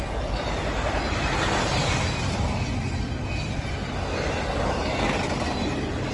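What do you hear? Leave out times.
Double-stack intermodal freight train's well cars rolling past, a steady rumble of steel wheels on the rails.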